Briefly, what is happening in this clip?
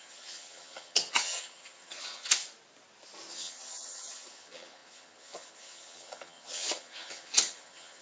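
Trading cards and fingers handled on a wooden tabletop: irregular sharp taps and clicks, with short rustling scrapes in between.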